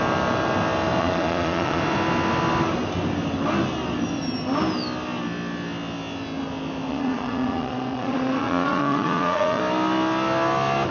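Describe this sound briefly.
Audi R8 LMS GT2's V10 engine heard from inside the cockpit at racing speed.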